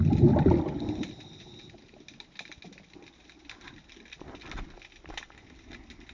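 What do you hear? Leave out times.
A scuba diver breathing out through the regulator underwater.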